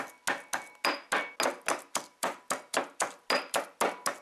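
Granite mortar and pestle pounding garlic cloves, thyme leaves and hot pepper: steady strikes of stone on stone, about four a second, with a faint ring from the mortar.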